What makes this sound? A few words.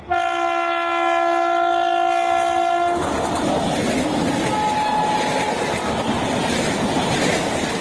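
train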